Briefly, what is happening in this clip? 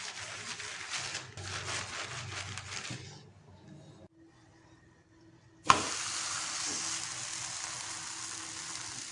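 Plastic sheet rustling softly under a wooden rolling pin as corn-flour dough is rolled out. After a short break, a steady sizzle begins: a makki roti cooking on a hot iron tava.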